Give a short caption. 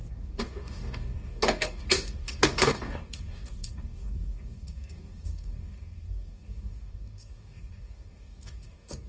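Light, scattered clicks and taps of hair tools being handled, a flat iron and a tail comb working through short hair, over a steady low hum. There are a few louder short noises.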